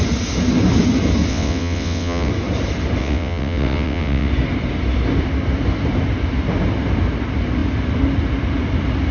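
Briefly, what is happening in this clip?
Running noise inside a Yokohama Municipal Subway 3000S-type car with Mitsubishi IGBT-VVVF control, heard in a tunnel.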